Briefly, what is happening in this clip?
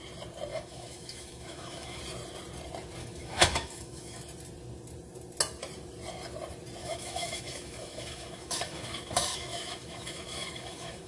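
A metal spoon stirring and scraping in a stainless steel saucepan of sauce, with sharp clinks of the spoon against the pan now and then.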